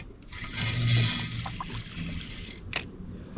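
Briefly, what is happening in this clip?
Handling noise on a kayak: water sloshing and scraping against the hull.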